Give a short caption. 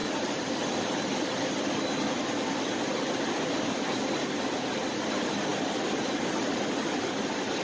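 Tifmak Zeus 148 web-fed industrial machine running at speed, its rollers and moving web giving a loud, steady, even mechanical rush with a faint high whine.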